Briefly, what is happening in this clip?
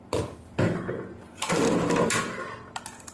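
Multimeter test probes and leads being handled on a workbench, with the probe plugs worked in the meter's input sockets.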